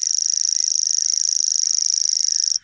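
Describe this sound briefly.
Common grasshopper warbler (Locustella naevia) reeling: a high-pitched, unbroken trill given in separate reels. There are two short reels.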